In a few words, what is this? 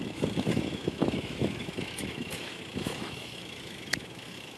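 traffic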